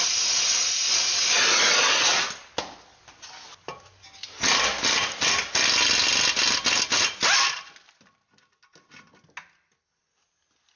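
A gas torch flame hisses steadily against the rusted muffler flange bolt for about three seconds, then stops. From about four and a half to seven and a half seconds in, an impact wrench runs in loud bursts on the heated nut, followed by a few light metal clicks.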